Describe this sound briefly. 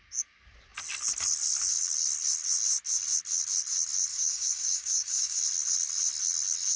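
Black redstart nestlings begging.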